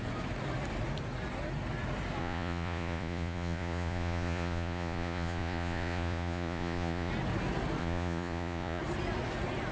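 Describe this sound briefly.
Antique cars and a vintage fire engine running as they roll slowly past, under steady chatter from the roadside crowd.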